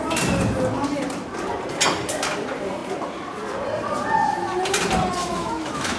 Hall de la Vie scolaire, collège de Saint-Estève, Pyrénées-Orientales, France - Hall de la Vie scolaire
Dans le hall de la Vie scolaire.
Passage d'élèves après la sonnerie de l'intercours.
Preneur de son : Abraham
17 February 2011